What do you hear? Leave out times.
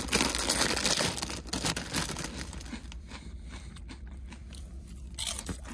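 Foil chip bag of Flamin' Hot Cheetos crinkling as a hand digs into it, with the chips crunching.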